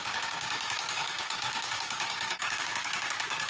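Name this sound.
film projector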